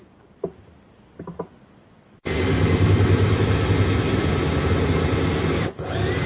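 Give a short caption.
A few light taps.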